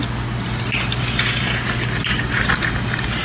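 A person chewing a mouthful of fresh sliced tomato, with a short murmured 'mm-hmm' at the start. Two sharp clicks come about a half and one and a half seconds in, over a steady low hum.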